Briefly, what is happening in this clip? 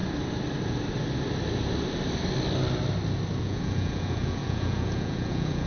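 Motorcycle engine running steadily while riding through city traffic.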